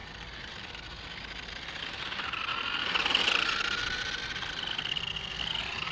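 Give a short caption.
Remote-control Scion FR-S toy car driving.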